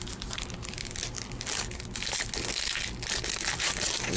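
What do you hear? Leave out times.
Foil wrappers of basketball trading card packs crinkling and tearing as they are ripped open by hand, in irregular bursts.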